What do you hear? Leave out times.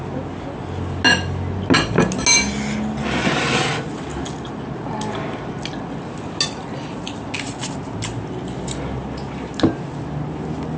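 Spoon clinking against a ceramic bowl during eating.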